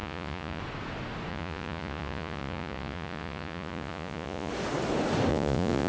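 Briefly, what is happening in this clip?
Heavy ocean surf and wind with wind buffeting the microphone.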